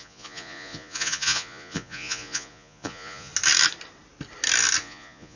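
Snail tape-runner adhesive rolled across paper in about five short rasping strokes, roughly one a second, with small clicks between them; the crafter says the snail is playing up.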